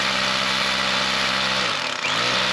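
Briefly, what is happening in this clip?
DeWalt rotary hammer drill running under load, boring into a concrete floor.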